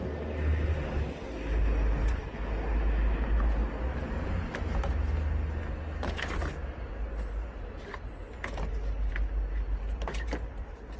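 Scattered plastic clicks and knocks as the plastic front grille of a Vauxhall Astra J is worked against the bumper cover's clips, one longer rattle about six seconds in. Under them runs a steady low rumble of wind on the microphone.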